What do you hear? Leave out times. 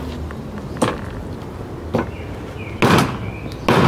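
Knife chopping through a large raw fish onto a wooden cutting board: about eight sharp chops, spaced unevenly.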